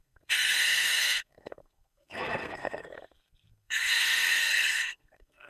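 Scuba diver breathing through the regulator of an OTS Guardian full face mask: two breath cycles, each a rougher, uneven stretch followed by a steady hiss about a second long.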